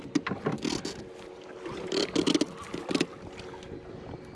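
Water slapping and knocking against the hull of a small boat at sea in irregular bunches, with wind on the microphone and a faint steady hum underneath.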